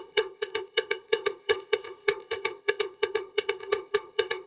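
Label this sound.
bell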